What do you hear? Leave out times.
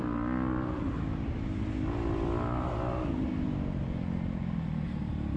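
2022 Honda CRF250R's single-cylinder four-stroke engine at full race use, revving up and dropping back over and over as the bike accelerates, slows and accelerates again around the dirt track.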